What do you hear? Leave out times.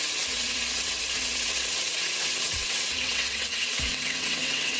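Chicken thighs and wings frying in hot oil in an aluminium pot, a steady sizzle, with scattered clicks of metal tongs against the pot as the pieces are turned.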